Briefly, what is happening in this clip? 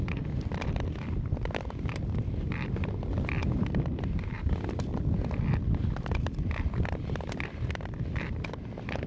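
Wind buffeting the microphone while skating over natural river ice, with a dense, irregular run of sharp clicks and crackles from skate blades on the ice.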